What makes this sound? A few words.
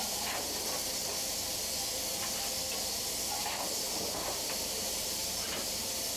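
steam locomotive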